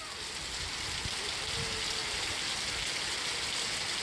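Heavy rain pouring down in a steady hiss, swelling up over the first half second and then holding level.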